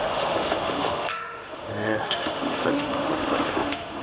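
A spoon stirring diced potatoes frying in butter in a pot, with a steady sizzle. The spoon knocks sharply against the pot once about a second in, and there are a few lighter clicks later.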